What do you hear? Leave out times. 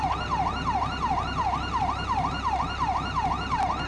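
LAPD police siren in yelp mode.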